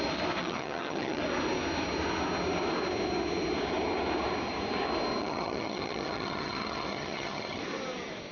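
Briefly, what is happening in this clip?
B-2 Spirit stealth bomber's four turbofan engines on a low pass.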